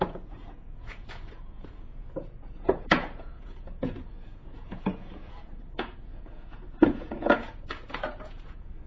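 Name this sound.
tools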